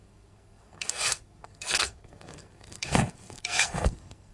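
Metabo SSD 18 LT 200 BL cordless impact driver on its third, 200 Nm setting, driving a long screw into a block of timber in short trigger pulls. Four brief bursts come about a second apart, then a longer burst starts near the end.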